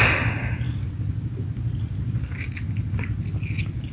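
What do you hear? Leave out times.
Tabby kitten chewing and play-biting a person's hand.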